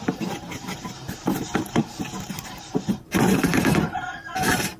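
Wooden spoon stirring a bubbling peppercorn cream sauce in a nonstick frying pan: irregular soft clicks, knocks and wet scrapes, louder for a moment about three and a half seconds in.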